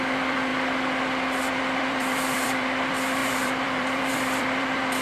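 AC Infinity 120 mm AC cooling fan running steadily, a rush of air with a steady low hum. Flux burning under a soldering iron tip sizzles in short bursts of hiss several times over it.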